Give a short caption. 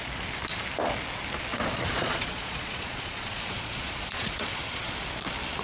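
Dry ice fizzing in a bath of 95% ethanol, a steady low hiss of bubbling, with scattered sharp crackles and clicks as a flash-frozen leaf is lifted out and bent and broken apart.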